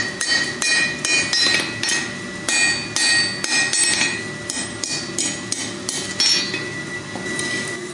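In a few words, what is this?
hammer and anvil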